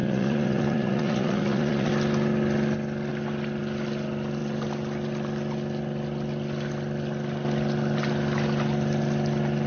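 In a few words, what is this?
boat engine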